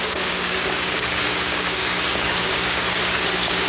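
Room tone in a pause between lines: a steady hiss with a low hum under it, and one faint click near the end.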